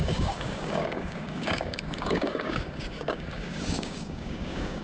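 Crunching and scraping of ice chips and slush around an ice-fishing hole, a few sharp crunches in the middle, over a steady rumble of wind on the microphone.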